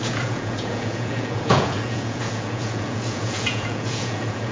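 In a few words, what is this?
chillies in tray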